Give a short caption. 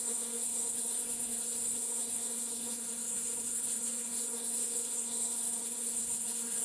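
CNC stone router spindle running at steady speed, its bit cutting a groove in a water-cooled granite slab: a steady whine over a bright hiss, unchanging throughout.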